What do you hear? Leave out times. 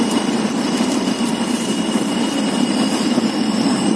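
Steady engine and road noise heard from inside a moving car.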